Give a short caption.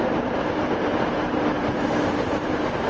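Class 390 Pendolino electric train moving on the station tracks: a steady rumble of wheels on rail with a low, steady hum.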